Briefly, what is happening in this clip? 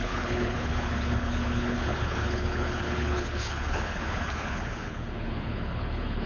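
BMW N52 3.0-litre straight-six engine running at low speed, a steady low rumble, as the car creeps onto the dyno rollers.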